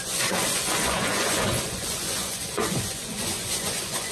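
Rustling and handling noise from items being rummaged through, with a sharper knock nearly three seconds in.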